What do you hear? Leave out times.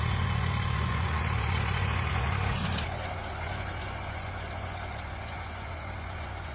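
Swaraj 744 FE tractor's three-cylinder diesel engine running steadily at work in the field.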